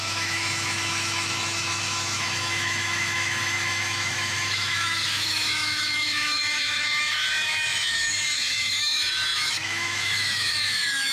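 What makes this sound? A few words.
rotary tool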